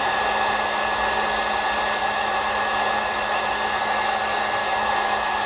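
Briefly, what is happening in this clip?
Electric heat gun running steadily, its fan blowing with a constant hum, as it heats solder-seal wire connectors so the solder melts and the heat-shrink sleeve seals the joint.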